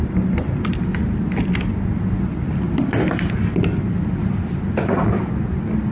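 Scattered light clicks and taps in a few small clusters as test equipment and probe leads are handled on a wooden desk, over a steady low hum.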